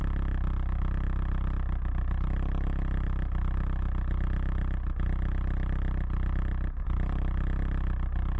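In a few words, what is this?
motorcycle engine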